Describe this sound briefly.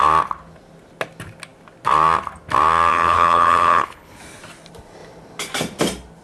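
A desoldering gun's vacuum pump buzzing in several short bursts.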